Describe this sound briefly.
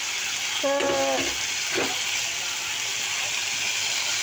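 Vegetables frying in oil in a kadai, sizzling steadily.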